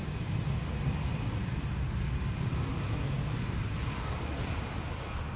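Boeing C-17A Globemaster III's four turbofan engines at take-off power: a loud, steady jet rumble that cuts in abruptly just after the start and eases slightly toward the end.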